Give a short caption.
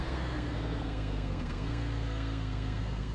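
BMW R 1250 GS's boxer-twin engine under way, accelerating and shifting up through the gears: its pitch climbs and drops back at each shift several times.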